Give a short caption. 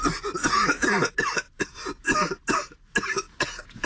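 A man coughing hard and over and over in a long coughing fit after a deep hit from a disposable vape held until it blinks.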